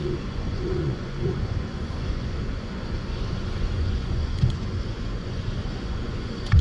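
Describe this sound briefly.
Steady low hum of a robot workcell, with several short bursts of rapid light metallic clicks as a robot gripper works at a rack of steel bolts. Two single sharp knocks.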